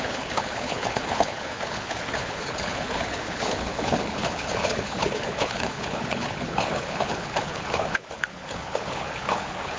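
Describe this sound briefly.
Hooves of a horse pulling a carriage clip-clopping along a gravel carriage road, in a quick uneven patter of strikes.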